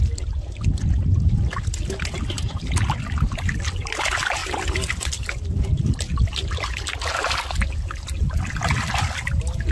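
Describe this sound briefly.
Shallow floodwater splashing and sloshing in irregular bursts, over a steady low rumble.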